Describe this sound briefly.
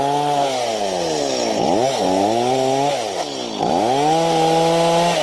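Two-stroke chainsaw cutting through brush and small trunks, revved up and down again and again as the throttle is blipped.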